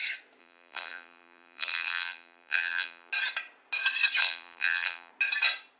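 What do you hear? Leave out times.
A metal fork scraping mashed banana off a ceramic plate into a stainless-steel mixing bowl: a series of short, sharp scrapes and clinks, about a dozen.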